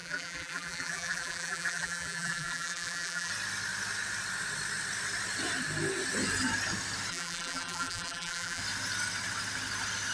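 Same Frutero tractor's diesel engine running steadily, with a brief louder patch about five and a half seconds in.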